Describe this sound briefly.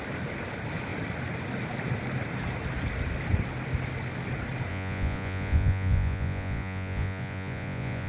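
Shallow creek water rippling and rushing over a rock ledge, a steady wash of water noise.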